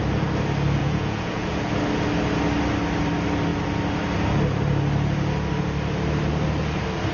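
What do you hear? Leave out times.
Diesel engine and transmission of a Dennis Dragon double-decker bus heard from inside the lower deck, the pitch rising and falling again and again as the bus speeds up and slows.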